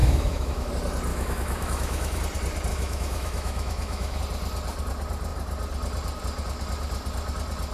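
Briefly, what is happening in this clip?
Honda NT650V Deauville's V-twin engine idling steadily.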